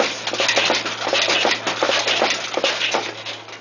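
Homemade steel-frame go-kart rattling and clanking with quick, irregular clicks and knocks as a person stands on it and shifts his weight on its soft suspension, its loose, not yet fully bolted parts knocking.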